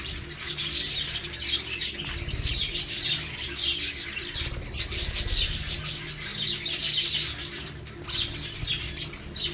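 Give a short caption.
A flock of budgerigars chattering continuously, a dense mix of warbles and chirps, with wings flapping now and then as birds flutter close by.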